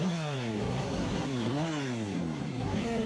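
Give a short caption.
Husqvarna 555 two-stroke chainsaw limbing a felled red pine, revving up and falling back over and over as it cuts through branch after branch.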